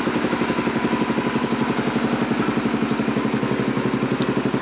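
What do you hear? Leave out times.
2015 Suzuki DR-Z400SM's single-cylinder four-stroke engine idling steadily through an MRD racing exhaust, just after being started.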